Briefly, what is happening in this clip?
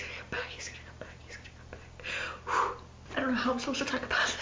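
A woman crying, with whispered, tearful half-words and breathy sobs coming in irregular bursts.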